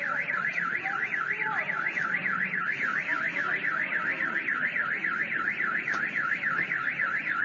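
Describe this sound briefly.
Car alarm sounding a fast, unbroken warble.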